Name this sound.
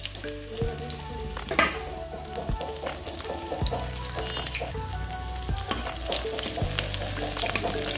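frying onions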